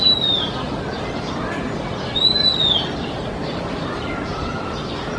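Oriental magpie-robin singing: a clear whistled note that arches up and falls away, given twice about two and a half seconds apart, with fainter bird notes under it. Near the end the background turns noisier.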